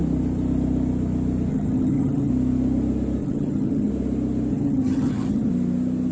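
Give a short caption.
Ford Fiesta engine with a straight-piped exhaust, just fired up and idling steadily and loudly. It is heard first from inside the cabin.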